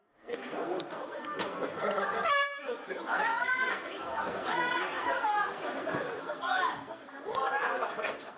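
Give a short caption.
Ringside crowd chatter and overlapping shouted voices.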